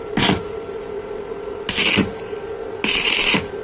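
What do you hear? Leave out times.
Stick (arc) welding, tack-welding steel pipe rings onto a steel plate.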